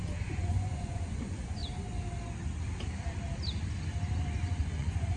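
Open-air background noise: a steady low rumble, with a few faint, short, falling bird chirps and a faint tone that comes and goes.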